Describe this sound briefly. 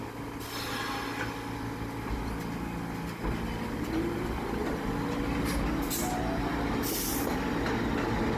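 R46 subway train standing at the platform, its equipment giving a steady hum, with several short hisses of air.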